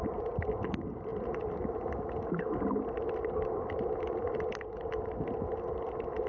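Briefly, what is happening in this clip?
Muffled underwater noise picked up by a camera held beneath the surface over a reef.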